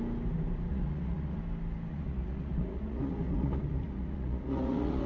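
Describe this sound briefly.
Audi R8's engine heard from inside the cabin while driving.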